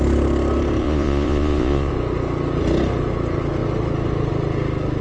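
Duromax 212cc single-cylinder dual-fuel engine of a Mega Monster Moto mini bike running on gasoline while riding at steady throttle. It eases off about two seconds in, and there is a brief knock near three seconds.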